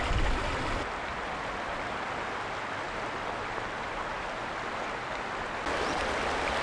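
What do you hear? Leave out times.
Shallow river running over a pebble bed: a steady rushing, trickling water noise.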